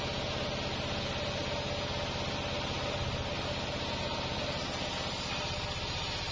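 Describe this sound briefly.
Band sawmill running steadily, a continuous engine-and-blade hum with a constant low note.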